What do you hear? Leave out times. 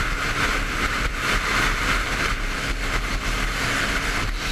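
Single-cylinder engine of a 2009 Yamaha WR250X supermoto with an FMF Q4 exhaust, pulling at freeway speed under heavy wind rush.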